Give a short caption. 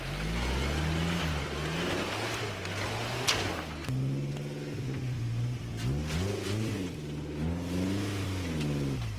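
Modified off-road 4x4 trial vehicle engines revving hard, the pitch rising and falling again and again as the vehicle works through mud.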